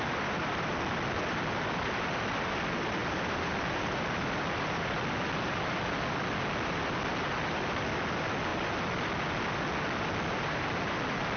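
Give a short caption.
Steady, even rushing noise of a small floatplane under way, with engine and airflow blended on an externally mounted camera and no distinct pitch or change.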